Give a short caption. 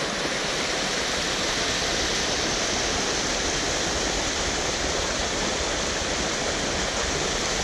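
Steady rush of falling water from a waterfall and its rocky brook.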